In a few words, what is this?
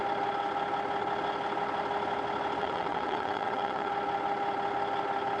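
diesel engine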